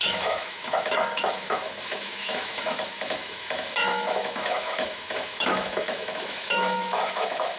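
Chopped shallots sizzling in a hot pan while they are stirred with a wooden spoon. The spoon scrapes the pan and knocks against it about four times, and the louder knocks leave a short metallic ring.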